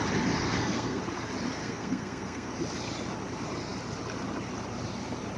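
Steady rush of muddy floodwater running fast through a rain-swollen storm-water canal and over the street, fairly faint.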